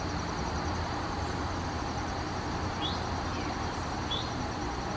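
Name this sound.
insects and birds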